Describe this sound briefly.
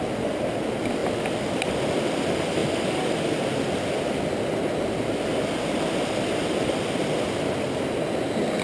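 Mountain stream rushing steadily over rocks and small cascades.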